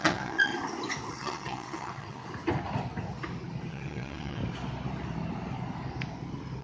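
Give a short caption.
FAW concrete mixer truck passing close by.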